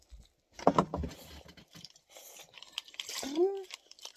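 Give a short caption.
Tabletop handling noises: a few light knocks.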